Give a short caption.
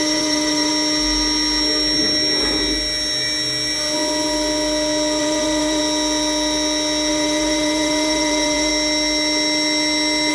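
CNC router spindle running steadily with a whine made of several held tones as it carves fine lines into birch plywood with a 0.5 mm conical-tip bit.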